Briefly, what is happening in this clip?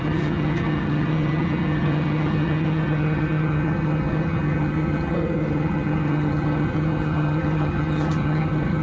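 Airliner cabin noise during the climb: the underwing jet engine's steady drone and rushing airflow, with a constant hum of several pitches. A few faint clicks come through from inside the cabin.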